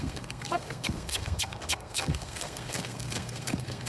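A horse trotting: a steady run of sharp hoofbeats, about three to four a second, with the clink of tack.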